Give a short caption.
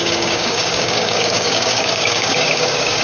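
Kitchen faucet running a steady stream into a stainless steel sink, the water splashing on the steel bottom around the open drain.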